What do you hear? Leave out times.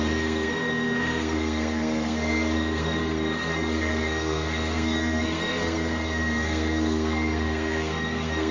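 Eureka Sanitaire upright vacuum cleaner running steadily as it is pushed over carpet: a steady motor hum with a thin high whine above it.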